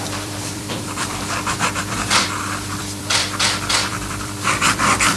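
Ballpoint pen scratching across paper in short, uneven strokes as a document is written on and signed, over a steady low electrical hum.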